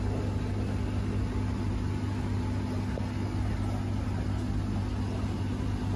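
Steady low mechanical hum from running machinery, even in level throughout, with one faint tick about three seconds in.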